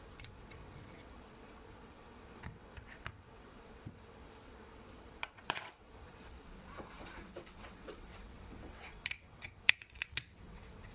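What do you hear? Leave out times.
Small brass and steel parts of a model steam engine clinking and clicking as the engine is taken apart by hand and the pieces are set down on a cutting mat. The clicks are scattered and irregular, with a few louder metal clinks spread through.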